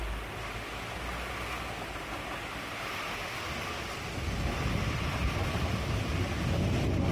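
Food sizzling in a frying pan, a steady rain-like hiss, with a low rumble that builds from about halfway in and is the loudest sound near the end.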